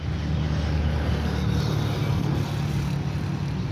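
Diesel railcar engine running, heard from a distance as a steady low hum under a broad rushing noise as the THN-class railcar train approaches.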